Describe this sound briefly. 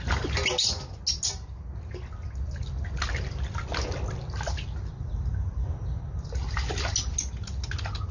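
Water splashing and dripping in a metal basin as a baby monkey is bathed by hand, with irregular louder splashes.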